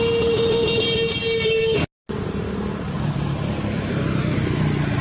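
A vehicle horn sounds in one steady held note for about two seconds, with a couple of brief breaks, then cuts off abruptly. Afterwards a motorbike engine and passing road traffic run.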